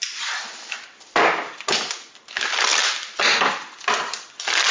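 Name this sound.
playing cards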